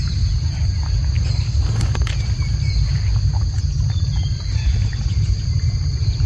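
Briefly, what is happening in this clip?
Steady high-pitched chirring of insects, over a steady low rumble and a few faint clicks.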